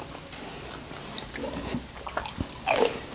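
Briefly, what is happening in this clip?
A person chewing microwave fries.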